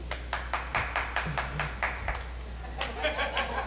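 A lone run of sharp hand claps, about a dozen in two seconds, slowing slightly. A brief patch of faint voices with a few more claps follows about three seconds in.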